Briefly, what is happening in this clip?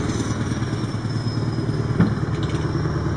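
Scania R500's V8 diesel engine pulling a truck-and-trailer combination, its note climbing and dropping back in steps as it works up through the gears. Passing cars add swells of tyre noise a few times.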